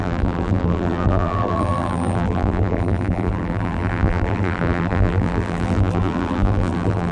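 Fireworks salute: many aerial shells bursting in quick succession, merging into a continuous dense rumble of booms.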